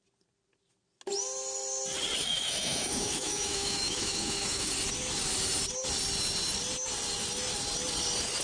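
Small benchtop table saw starting about a second in, its motor whining steadily, then its blade cutting along a wooden panel as the panel is fed through.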